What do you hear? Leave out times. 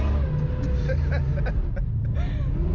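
Supercharged Oldsmobile Cutlass accelerating hard.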